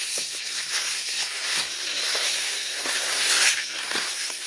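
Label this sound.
insects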